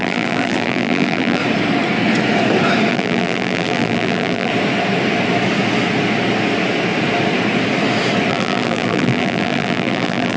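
Automatic car wash heard from inside the car's cabin: water spraying and cloth brushes sweeping over the body and windows in a steady, even rush of noise.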